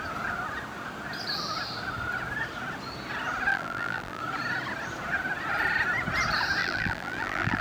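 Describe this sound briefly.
A breeding chorus of many Ezo brown frogs (Rana pirica): dense, overlapping short calls that never let up, almost bird-like in sound.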